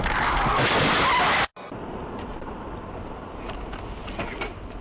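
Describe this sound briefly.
In-car road noise, tyres and engine rumbling.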